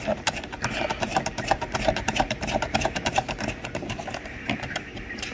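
Hand screwdriver driving a small screw into the plastic back cover of a Mercury SC1000 gauge: a faint, steady run of rapid small clicks from the driver and screw turning in the plastic.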